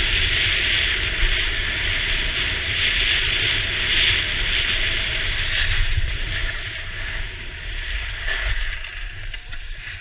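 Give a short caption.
Skis sliding over packed snow with a steady hiss, with wind rumbling on the microphone.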